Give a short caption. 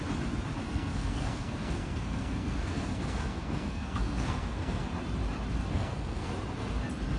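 Autorack freight cars of a manifest train rolling past: a steady loud rumble and clatter of steel wheels on the rail, with a few brief high screeches along the way.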